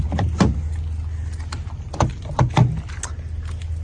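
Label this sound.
car door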